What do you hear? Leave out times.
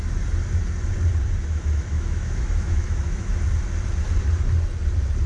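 Low, steady rumble of an off-road vehicle's engine and tyres moving slowly over a rocky mountain trail.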